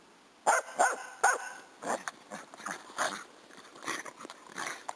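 Dogs barking and yipping in play. Three loud barks come close together about half a second in, then a string of shorter, quieter yips.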